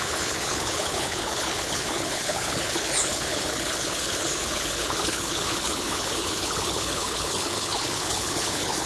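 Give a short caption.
Small shallow creek trickling steadily over stones, with a few brief faint high chirps.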